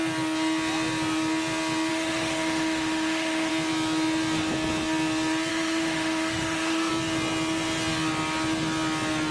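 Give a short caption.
Yamaha R1 inline-four motorcycle engine running flat out at a steady high pitch while it is run to destruction.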